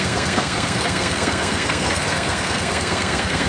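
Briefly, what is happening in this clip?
A steam traction engine running steadily on the belt, driving a circular sawmill through a long flat drive belt; an even machine noise that does not change.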